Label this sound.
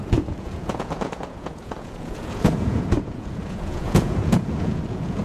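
fireworks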